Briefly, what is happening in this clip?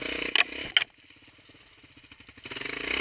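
Small off-road vehicle engine revving up and down over and over as it rides a rough dirt trail.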